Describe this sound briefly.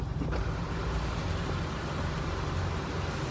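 Automatic car wash running, heard from inside the car as a steady low rumble with a faint hiss of water spray against the body.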